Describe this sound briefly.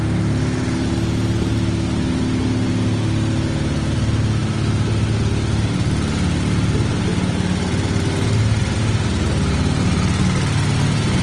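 Small garden tractor engine running steadily as an orange Sears garden tractor is driven slowly.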